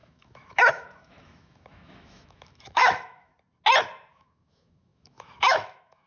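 Bulldog puppy demand barking: five short, sharp barks, spaced irregularly, one or two at a time. It is barking in protest at being told not to bite the couch.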